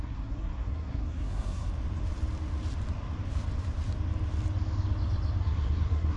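Distant low rumble of an approaching freight train's GE Dash 9 diesel locomotives running at full throttle, growing slightly louder as the train nears.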